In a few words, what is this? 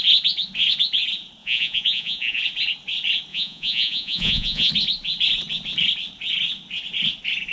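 songbird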